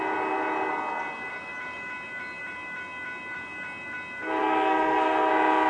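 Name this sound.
train horn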